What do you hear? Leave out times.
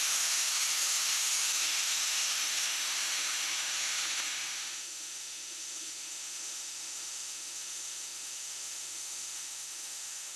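Micro Ace N-gauge model of the Odakyu 60000 MSE running on the layout track: a steady hiss of wheels rolling on the rails with a faint motor whine, swelling as the train passes.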